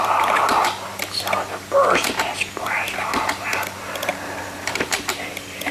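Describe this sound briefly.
AM talk radio received faintly, its voices muffled and unintelligible under irregular clicks and crackle of static, with a low steady hum.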